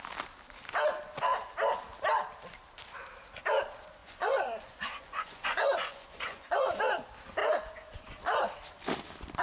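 Finnish Lapphunds barking, a run of over a dozen short barks at irregular intervals.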